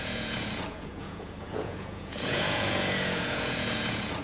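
Industrial sewing machine running in two spells, the first about a second long and the second about two seconds, with a short lull between.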